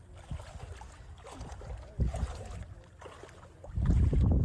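Wind buffeting the phone's microphone, with scattered knocks and rustles of handling; a sharper knock about halfway through, and the wind rumble gets much louder near the end.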